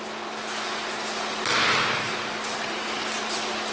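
A basketball struck once on a free throw: a single sharp knock about one and a half seconds in, followed by a short echo in the gym. A steady low hum runs underneath.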